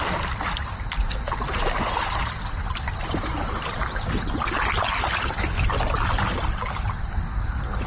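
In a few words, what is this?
kayak paddle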